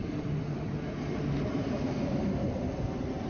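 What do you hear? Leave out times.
ScotRail electric multiple unit running in along the platform, its motor whine slowly falling in pitch as it slows, with wheel clicks over the rail joints.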